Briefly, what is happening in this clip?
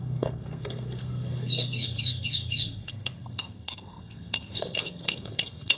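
A metal spoon clinking and scraping against a steel kadai as eggs are stirred in it. The pan rings at each quick strike.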